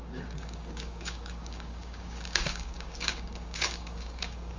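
Trading-card packs and their wrappers being handled and opened: soft crinkling with several sharp clicks, the strongest about two and a half and about four seconds in.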